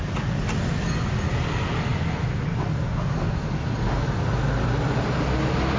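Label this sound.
traffic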